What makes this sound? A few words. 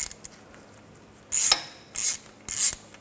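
ratchet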